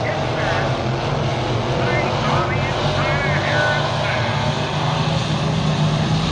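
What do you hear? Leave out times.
A field of pure stock race cars running laps together, their engines a steady drone. People are talking close by.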